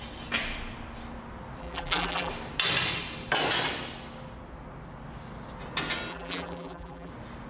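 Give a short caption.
Irregular metallic knocks and clanks, about seven in all and some in quick pairs, each ringing briefly, as an aluminium door seal is handled and fitted against a truck body's steel frame. A steady low hum runs underneath.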